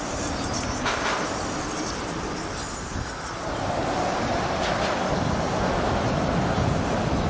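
Steady outdoor traffic noise, with a low rumble that swells from about halfway through.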